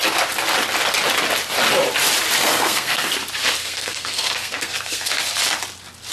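Packaging crinkling and rustling in irregular bursts as it is handled, easing off near the end.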